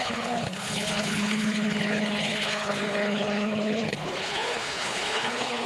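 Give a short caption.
Rally cars' engines running at high revs, held near a steady high pitch. The note drops and picks up again a few times as one car gives way to the next.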